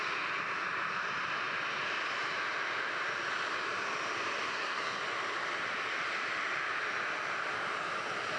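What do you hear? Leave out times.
Boeing 737-800's CFM56-7B turbofan engines running close by as loud, steady jet noise.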